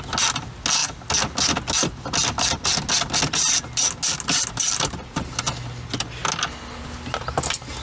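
A socket ratchet wrench clicking in quick, even strokes, about three to four a second, for around five seconds. After that come a few fainter scattered clicks and knocks.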